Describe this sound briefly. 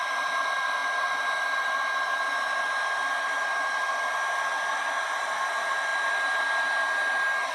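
Electric heat gun running steadily.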